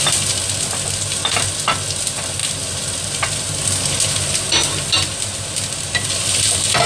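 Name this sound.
frying pan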